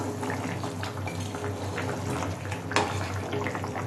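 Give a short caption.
Thin curry gravy bubbling at a hard boil in a metal kadai, with a few louder splashes as kofta balls are dropped in one at a time.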